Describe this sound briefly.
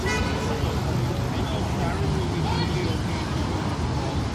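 Busy city-street ambience: many passers-by talking close around over steady traffic noise.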